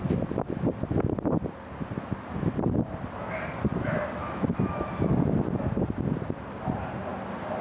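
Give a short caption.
Wind buffeting the microphone in irregular low rumbling gusts.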